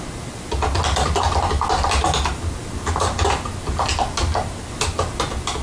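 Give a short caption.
Typing on a computer keyboard: irregular runs of keystroke clicks broken by short pauses.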